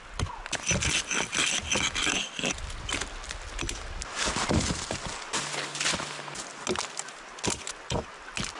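Irregular sharp wooden knocks and chops, about a dozen, the loudest about four and a half seconds in: a hatchet striking a dead spruce log, and spruce poles knocking as they are carried and laid down.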